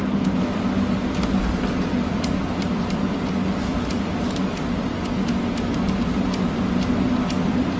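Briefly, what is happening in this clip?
Steady low hum over a soft hiss.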